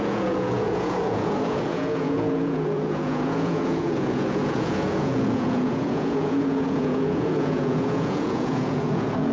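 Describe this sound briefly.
Several IMCA modified race cars' V8 engines running at once on a dirt oval, their overlapping pitches rising and falling as the cars circle the track.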